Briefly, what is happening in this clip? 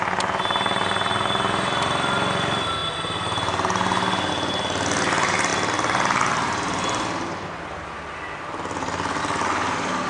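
Electric multiple unit suburban train running past, a steady rapid rattle of wheels and coaches that swells and eases as the coaches go by.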